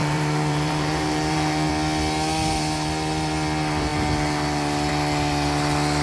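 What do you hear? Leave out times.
Echo PAS two-stroke powerhead driving a power paddle sweeper attachment at full throttle.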